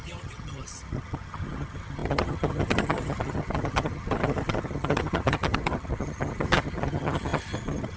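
A car's engine and road rumble heard from inside the cabin, with wind buffeting the microphone through the open side window in irregular gusts from about two seconds in.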